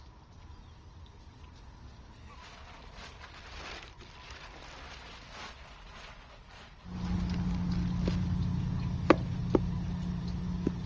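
A steady low motor hum starts suddenly about six and a half seconds in and stops about five seconds later, with a few sharp clicks over it. Before it there is only faint outdoor noise.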